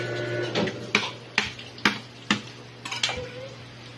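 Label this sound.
water tap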